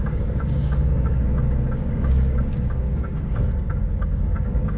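Scania S500 truck's diesel engine rumbling in the cab as the truck pulls away on a slippery, slightly uphill patch of snow. A light regular ticking runs through it, about three ticks a second, and a short hiss comes about a second in.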